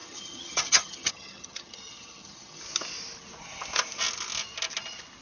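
Scattered light clicks and rattles of small hardware being handled, screws and a cordless drill picked up from an aluminium stepladder, in a few short clusters over a quiet background.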